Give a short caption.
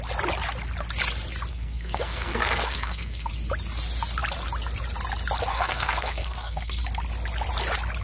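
Water trickling and splashing in a flooded rice paddy.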